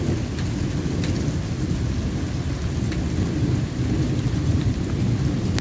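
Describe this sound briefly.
Rain falling in a thunderstorm, with a steady low rumble of thunder under the hiss of the rain. A few sharp ticks of drops land close by.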